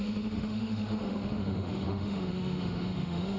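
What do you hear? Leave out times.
A quadcopter's electric motors and propellers whining steadily, as heard from the camera mounted on the craft. The pitch wavers slightly as the throttle changes.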